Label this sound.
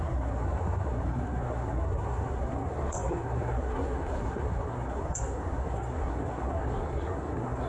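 cardinal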